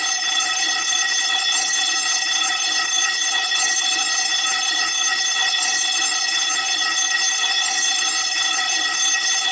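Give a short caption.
Electric fire alarm bell ringing continuously, a bright metallic ring of several steady tones.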